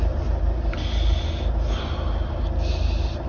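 Bedford lorry's diesel engine turning over slowly on its starter motor without firing. It is cranking on jump leads but not very fast, and no fuel is coming through the lift pump.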